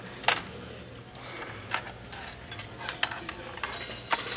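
Eating utensils clinking against ceramic bowls: a handful of sharp, separate clinks, the loudest about half a second in and a quick pair a little past three seconds, over a low steady hum.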